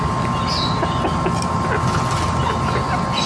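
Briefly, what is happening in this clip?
Backyard hens foraging: short, scattered high chirps and soft calls, with a few sharp pecking clicks, over a steady thin tone and background hiss.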